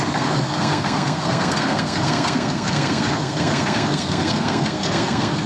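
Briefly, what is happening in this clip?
HMT 5911 tractor's diesel engine running under load while driving a Shaktiman square baler through paddy straw, the baler's mechanism clattering steadily with many small knocks.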